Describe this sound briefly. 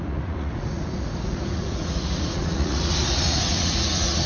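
Neoplan trackless trolley bus passing close.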